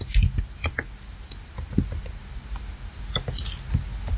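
Computer keyboard keys clicking in scattered, irregular keystrokes, with a few quick ones in the first second and a small cluster about three and a half seconds in.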